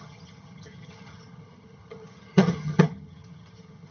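Water pouring from a kettle, a faint steady trickle, broken near the middle by two loud short sounds about half a second apart.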